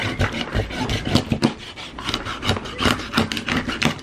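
Meat cleaver cutting a whole white bass into steaks on a plastic cutting board: a run of short rasping strokes as the blade saws through scaled skin and bone, mixed with sharp knocks of the blade on the board.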